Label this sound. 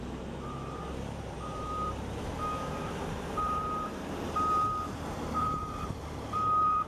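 backup alarm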